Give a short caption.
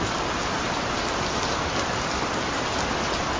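Steady rain: a continuous hiss with many small, sharp drop ticks scattered through it.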